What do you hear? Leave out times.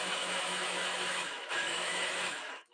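Food processor motor running in four short runs with brief stops between, the last one quieter. It is chopping a thick raw quiche mixture of vegetables and sea moss that it is not processing as wanted.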